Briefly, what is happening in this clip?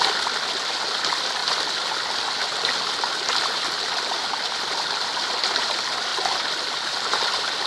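Rain falling steadily into a puddle: a dense, even hiss of drops hitting water, with single nearby splats standing out now and then.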